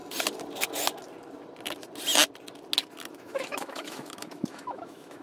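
Scattered small clicks, taps and brief scrapes of hand work on a steering wheel, as the paddle-shifter screws are driven in. The loudest is a short scrape about two seconds in.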